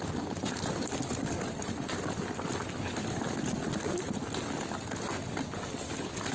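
Footsteps on hard ground while walking: irregular sharp knocks and scuffs.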